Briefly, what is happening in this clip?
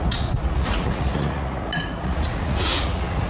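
A spoon and chopsticks clinking and scraping in a ceramic bowl of beef phở.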